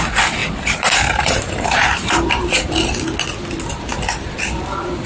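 Small scissors snipping through paper: a few faint, irregular snips, the clearest in the first two and a half seconds, growing fainter later.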